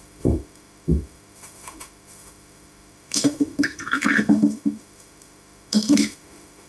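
A paintbrush rinsed in a water pot: two soft thumps about half a second apart, then splashy swishing with clicks and clinks against the pot for about a second and a half, and a shorter burst near the end.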